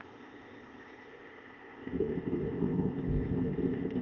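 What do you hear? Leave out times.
Muffled underwater sound heard through a camera's sealed waterproof housing.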